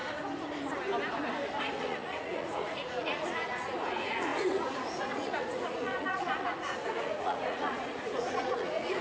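Several people talking at once: a steady, lively hubbub of overlapping voices from a small group close by.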